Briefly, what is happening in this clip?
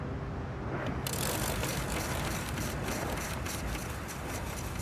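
Microfilm reader winding film at speed.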